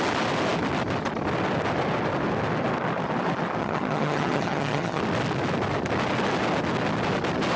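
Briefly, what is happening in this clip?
Heavy wind buffeting the microphone of a rider's camera on a moving suspended roller coaster, mixed with the steady running noise of the train.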